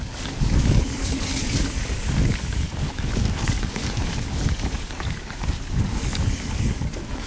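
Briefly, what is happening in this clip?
Trek Fuel EX 9.8 29 full-suspension mountain bike riding downhill on a wet trail: wind buffeting the action camera's microphone over tyre noise and scattered clicks and rattles from the bike.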